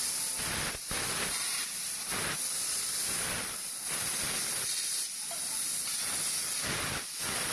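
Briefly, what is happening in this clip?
6000 W fiber laser tube cutter cutting a rectangular metal tube: a loud, steady hiss from the cutting head's assist-gas jet.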